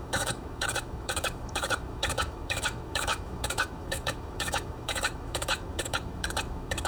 Sound effects > Human sounds and actions
TOONAnml-Blue Snowball Microphone, CU Horse, Gallop, Human Imitation Nicholas Judy TDC
A horse galloping. Human imitation.
Blue-brand, Blue-Snowball, gallop, horse, human, imitation